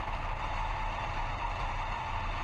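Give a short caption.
B-Mod dirt track race car's V8 engine heard from inside the cockpit, running steadily at low revs.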